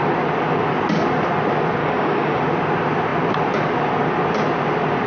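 Lock pick and tension tool working in a CES euro cylinder's keyway: a few sharp metallic ticks, the loudest about a second in and three fainter ones between three and a half and four and a half seconds, over a steady hiss.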